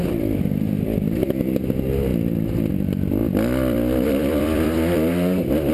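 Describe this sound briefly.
Kawasaki motocross bike engine, recorded from the rider's helmet, revving hard under race throttle, its pitch rising and falling over and over as the throttle is opened and closed along the track.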